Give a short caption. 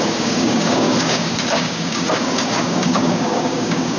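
Insect buzzing, steady, with a few sharp clicks.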